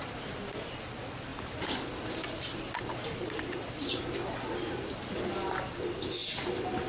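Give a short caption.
Steady high-pitched drone of summer insects, with a few faint scattered clicks and knocks.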